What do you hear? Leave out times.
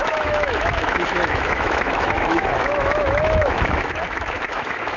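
Crowd applauding.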